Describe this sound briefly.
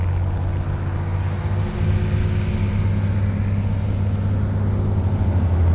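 Ford 7810 Generation III tractor's six-cylinder diesel working hard under load, pulling heavy trailed offset discs through hard stubble: a steady, loud engine drone that grows louder as the tractor approaches.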